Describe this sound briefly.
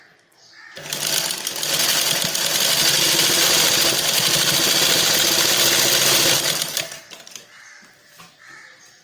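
Domestic sewing machine running as it stitches a seam through blouse fabric.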